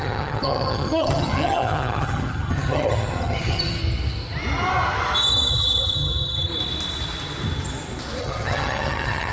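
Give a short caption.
Basketball bouncing on a wooden gym floor during a youth game, with voices calling out in the echoing hall.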